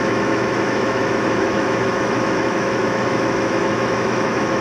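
Metal lathe running steadily under power, its spindle turning for a run-out check. It gives a steady hum with a whine of several held tones from the motor and spindle drive.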